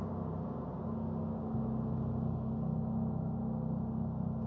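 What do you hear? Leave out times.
Large suspended gongs played continuously, their ringing tones overlapping in a dense, steady wash.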